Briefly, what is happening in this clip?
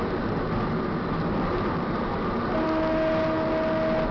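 Electric trolley car running on rails in a tunnel, its wheels and motors making a steady loud noise, with its horn sounding.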